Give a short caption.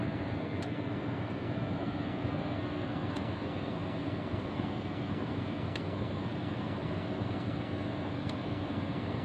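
Diesel-electric locomotive idling while standing, a steady engine and cooling-fan drone heard at close range.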